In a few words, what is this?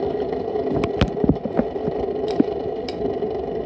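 fidget spinner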